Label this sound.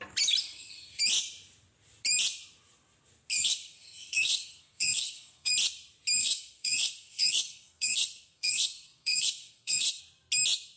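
lovebird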